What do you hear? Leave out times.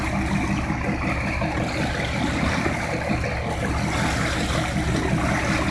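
A boat's engine running steadily while under way, with the rush of water from its wake.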